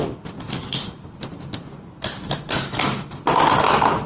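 Plastic Faber-Castell Connector felt-tip pens clicking and clattering against each other as a handful is picked up and handled, in irregular runs of sharp clicks that are busiest in the second half.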